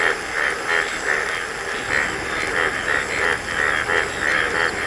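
A chorus of frogs calling in the rain, croaking over and over at about two calls a second.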